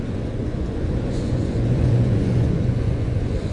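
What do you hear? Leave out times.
Motorcycle engine running while riding along a road, under a steady low rumble.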